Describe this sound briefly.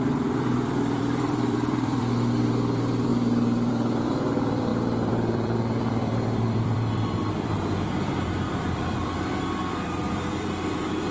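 Heavy diesel trucks passing one after another at low speed, engines running under load with road noise.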